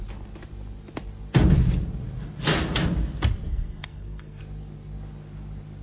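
A wooden door slammed shut with a sudden bang about one and a half seconds in. About a second later comes a sharper rattling clatter, then a few small clicks.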